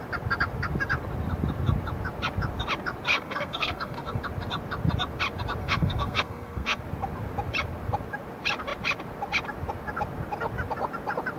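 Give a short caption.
Chukar partridge calling.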